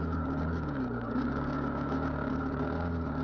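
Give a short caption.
Gas Gas Wild HP 450's engine heard onboard while riding, its revs rising and falling again and again as the throttle is opened and closed, with wind and track noise underneath.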